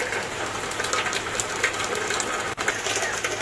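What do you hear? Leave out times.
Rain falling and dripping on leaves at night, a dense patter of small drops over a steady low hum.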